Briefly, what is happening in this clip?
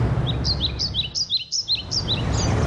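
Many small birds chirping in quick short calls over a steady low rumble of outdoor background noise.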